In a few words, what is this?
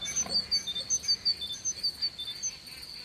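bird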